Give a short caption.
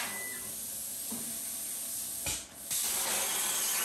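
Razorweld Razorcut 45 air plasma torch on a Langmuir Crossfire Pro CNC table cutting 14 gauge steel: a loud, even hiss of the cutting arc in four long stretches, each opening with a pop and broken by short pauses between cuts. Before the first cut there is a short whine from the table's motors as the gantry moves the torch into place.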